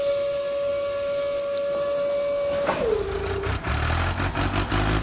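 A small electric motor whining at a steady pitch, then dropping sharply in pitch about three seconds in. A low rumble with rapid rattling and clicking follows.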